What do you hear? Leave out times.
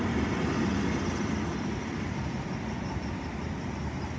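Freight train's container flat wagons, mostly empty, rolling past on the rails. A steady rumble of wheels swells and fades.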